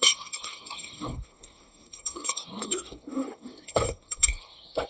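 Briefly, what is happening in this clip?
Footsteps on a dirt trail and tall grass brushing past, heard as irregular rustles, crunches and clicks.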